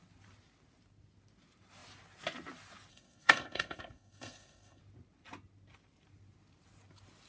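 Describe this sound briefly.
Ratchet wrench with a torque-angle gauge being worked on an engine bolt during its angle-torque stage, giving a few scattered clicks and clinks with some rustling.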